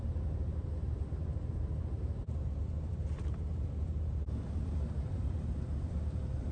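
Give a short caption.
1999 Peterbilt cabover truck driving at road speed: a loud, steady low engine drone mixed with road and wind rush.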